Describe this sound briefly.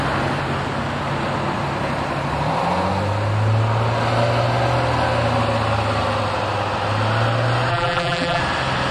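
Road traffic running steadily on a nearby road.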